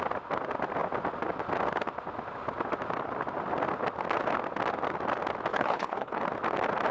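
Suzuki Bandit 1250 motorcycle riding at speed: a steady rush of wind over the microphone, with the engine running beneath it.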